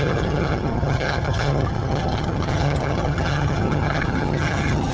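Hill-climb race car crashing at speed on a gravel course: a rough, loud rumble with wind buffeting the microphone and several sharp knocks.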